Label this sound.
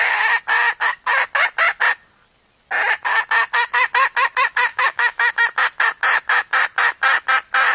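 junglefowl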